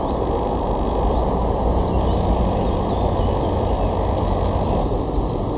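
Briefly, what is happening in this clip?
Steady low outdoor background rumble, with a few faint, short high chirps scattered through it.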